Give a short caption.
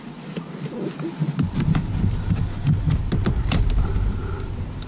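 Hands working a ribbed plastic hose and plastic trim along a car's door sill.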